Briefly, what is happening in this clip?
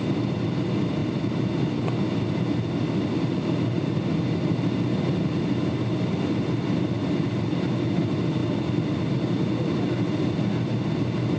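Steady cabin noise inside a Boeing 757 airliner descending toward landing: a constant rush of engine and airflow noise, with a few faint high steady tones over it.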